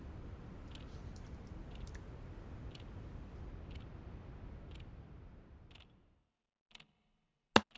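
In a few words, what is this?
clock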